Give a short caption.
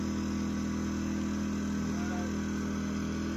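Yamaha EF2200iS inverter generator's single-cylinder four-stroke engine running at a steady, even speed.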